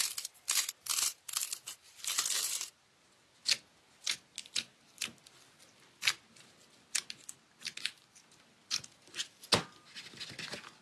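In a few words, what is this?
slime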